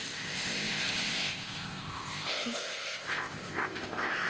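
Motocross dirt bike engines revving, their pitch rising and falling repeatedly as the riders work the throttle through corners, with a sharp rise about three seconds in.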